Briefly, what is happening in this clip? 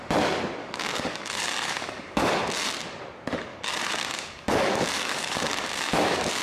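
Fox Fireworks Silk Willow 25-shot consumer fireworks cake firing.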